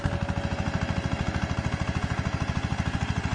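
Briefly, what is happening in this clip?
Walk-behind power tiller's single-cylinder diesel engine running under load while ploughing, with a steady rapid beat.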